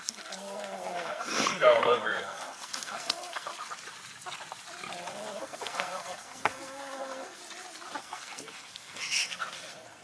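Chickens clucking and calling. There are several separate calls, the loudest about one and a half seconds in.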